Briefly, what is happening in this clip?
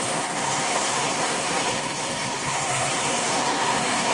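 Metal lathe running with emery cloth held against the spinning steel shaft, a steady machine tone under the hiss of the abrasive linishing it down to size.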